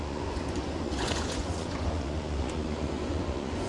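Steady rush of water flowing through a concrete spillway, with wind rumbling on the microphone; the rush swells briefly about a second in.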